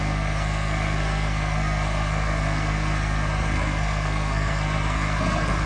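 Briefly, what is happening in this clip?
Engine of a site machine such as the digger, running steadily.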